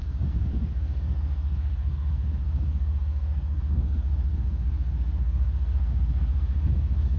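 Low, steady rumble of the diesel engines of GE ES44C4 locomotives approaching under power at the head of a freight train, slowly growing louder.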